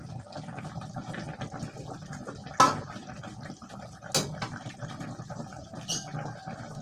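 Chicken pieces braising in spiced broth in an aluminium wok, the liquid bubbling steadily. A spatula knocks and scrapes against the wok a few times as the pieces are turned. The chicken is nearly cooked.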